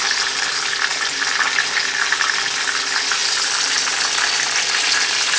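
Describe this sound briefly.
Masala-coated kingfish steaks shallow-frying in hot oil in a pan: a steady, dense crackling sizzle of many fine pops.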